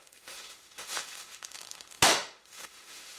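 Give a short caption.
Large air-pillow bubble wrap, bubbles about 8 by 3 inches, squeezed by hand until it bursts with a loud pop.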